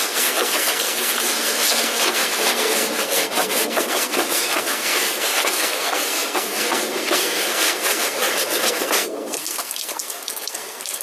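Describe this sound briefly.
Stiff detailing brush scrubbing a wet, soapy plastic wheel arch liner.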